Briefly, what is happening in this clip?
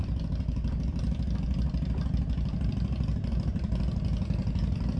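Harley-Davidson V-twin motorcycle engines running loud and low as the bikes ride off.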